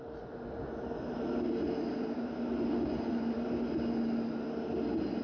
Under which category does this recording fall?
Soundscapes > Urban